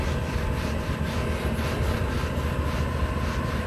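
Foam applicator pad rubbed back and forth over textured plastic bumper trim, a faint repeated swishing over a low steady background hum.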